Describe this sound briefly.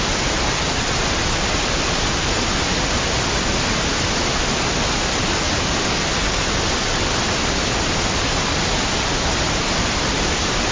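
Steady, unchanging pink noise, a static hiss like a radio not tuned to a station.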